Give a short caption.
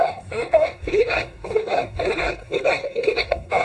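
Girls laughing hard in quick, repeated bursts of giggles.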